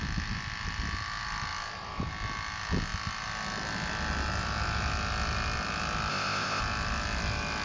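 Portable 12-volt tyre air pump running, a steady buzzing small-motor drone, powered from the motorcycle's 12-volt outlet. A lower hum strengthens about halfway through, with a few light clicks of handling early on.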